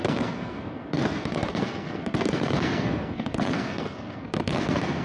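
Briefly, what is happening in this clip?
Daytime aerial fireworks display.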